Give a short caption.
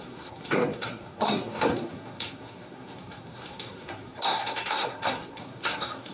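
Sharp metallic knocks and clatter of tools and fittings being handled on a bandsaw table.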